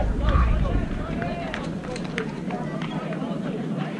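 Overlapping voices of spectators and players calling and chattering around a youth baseball field, with a low rumble during the first second and a few faint clicks near the middle.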